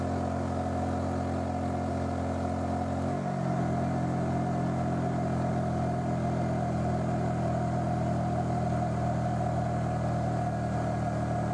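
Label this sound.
generator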